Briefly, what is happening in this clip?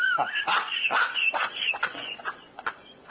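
A man's helpless laughter.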